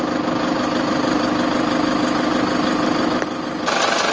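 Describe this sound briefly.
Car driving on a dirt forest road, rain hitting the windscreen.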